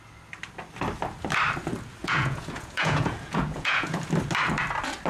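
Wooden practice staffs striking each other in stage-combat sparring: a string of sharp wooden clacks, more than one a second, starting about half a second in.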